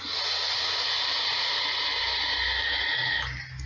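Steady hiss of air drawn through the Griffin RTA's open airflow as a long puff is taken on the RX200 mod. It lasts about three seconds, fades, and a small click follows near the end.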